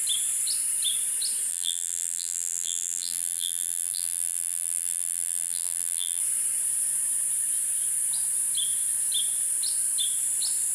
成功里, Puli Township, Taiwan - Birds singing and insect sounds
Birds singing and insect sounds
Zoom H2n MS+XY
Nantou County, Taiwan